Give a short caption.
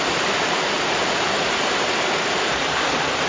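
Mountain stream rushing over boulders in a small cascade: a steady, loud rush of water.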